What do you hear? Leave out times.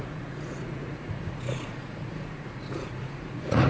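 Tabby cat purring steadily close to the microphone, with a few short knocks and rustles from the cat shifting against the desk and phone.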